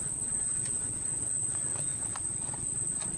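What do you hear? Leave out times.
Insects trilling in one steady, high-pitched note, with a few short sharp clicks scattered through.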